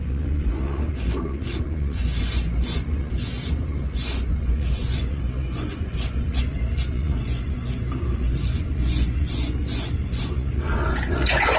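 Double-edge safety razor with a Gillette 7 O'Clock Black blade scraping through lathered stubble in short, faint strokes, about two or three a second. Near the end a louder rush of running water starts.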